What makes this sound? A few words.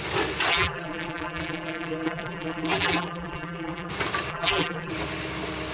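excavator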